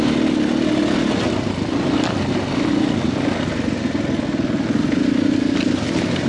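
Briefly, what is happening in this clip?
KTM 500 EXC-F's single-cylinder four-stroke engine running as the bike is ridden, its pitch rising and falling as the throttle is worked, with a few short knocks.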